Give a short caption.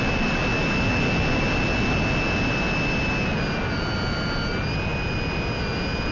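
Electric pusher motor of a Mini Talon FPV plane (SunnySky 1240 kV brushless motor with an 8x6 propeller), heard from on board in flight: a steady high whine over rushing wind noise.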